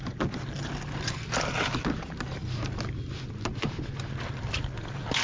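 Snowmobile engine idling with a steady low hum, with a few knocks and handling clicks, the loudest burst near the end.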